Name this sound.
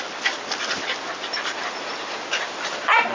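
dog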